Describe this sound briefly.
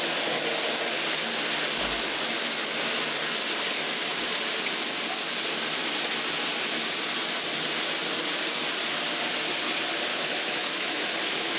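Shower running: water spraying from a square rain showerhead onto a stone pebble-mosaic tile floor, a steady even hiss of falling water.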